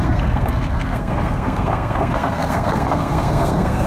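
Car driving slowly, with steady tyre and engine noise heard from inside the cabin.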